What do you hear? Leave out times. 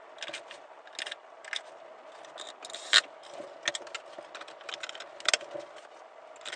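Clicks, knocks and scrapes of particleboard drawer panels and small fittings being handled and fitted together by hand.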